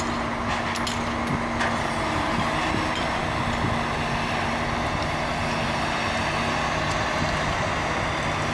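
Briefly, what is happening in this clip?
Steady industrial hum of machinery.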